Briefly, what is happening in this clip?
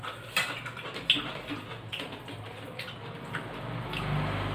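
Eating rice and curry by hand from steel plates: soft wet squishing of rice being mixed and scooped, with scattered light clicks of fingers and food against the steel.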